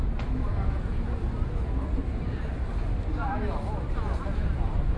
中山區桓安里, Taipei City - In the Street
Vendors, Walking through the market, Traffic Sound
Taipei City, Taiwan, 5 May 2014